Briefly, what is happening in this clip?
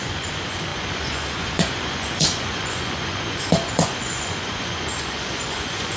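Four sharp clicks in two pairs, from a small white canister and its cap being handled, over a faint outdoor background of small high chirps.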